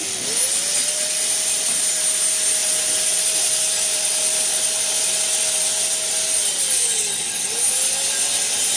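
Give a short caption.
Angle grinder grinding steel, its motor whine repeatedly sagging in pitch and recovering as it is worked against the metal, with a few brief letups between passes.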